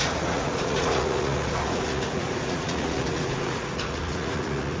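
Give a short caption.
Bandit Pronar PT-7 compost screener running steadily.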